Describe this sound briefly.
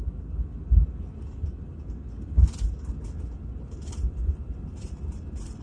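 Airliner cabin noise on the runway: a steady low rumble from the engines and the rolling wheels.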